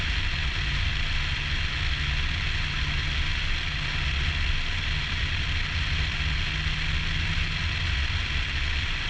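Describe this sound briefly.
Nissan Skyline ER34 driving at a steady cruise, heard from a camera mounted on the outside of the car: a steady rush of wind and road noise over a low engine drone.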